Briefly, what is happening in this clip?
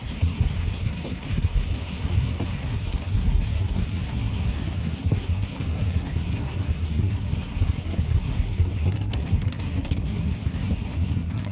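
Rain on a moving car heard from inside the cabin: a steady hiss of rain and wet tyres over the car's low road rumble, with a couple of louder bumps.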